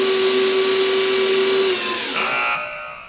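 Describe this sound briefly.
LEGO train's small electric motors whirring with a high whine as they spin its downforce propeller fan and drive its wheels.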